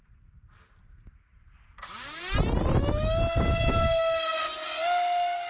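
Electric motor and propeller of a small FPV plane spinning up with a rising whine about one and a half seconds in, then holding a steady high-pitched whine that steps up slightly in pitch and grows fainter as the plane flies away. A burst of low rushing air noise comes with the spin-up and launch.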